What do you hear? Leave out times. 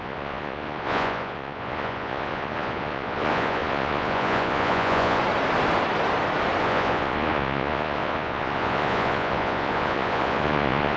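Solar radio emission from an M8.4-class solar flare, picked up by a radio receiver and played as audio.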